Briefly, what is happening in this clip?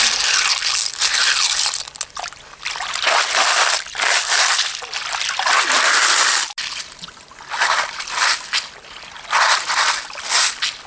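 Water sloshing and trickling as a woven basket of small freshwater clams is swirled and rinsed by hand in a river, with the shells rattling against each other in uneven surges.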